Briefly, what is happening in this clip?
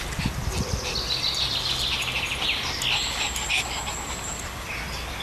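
Small dogs playing on sand: paws scuffling and bodies bumping.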